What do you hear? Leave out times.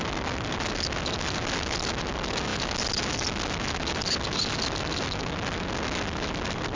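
Strong storm wind blasting across a phone's microphone: a loud, steady rumble of wind noise that nearly overloads the recording.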